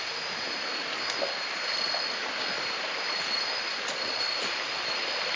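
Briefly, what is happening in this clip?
Stream water flowing, a steady even rushing, with a thin steady high-pitched tone above it.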